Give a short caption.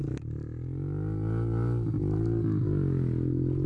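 Kawasaki KLX110 pit bike's single-cylinder four-stroke engine running under way on a dirt trail, heard from the saddle.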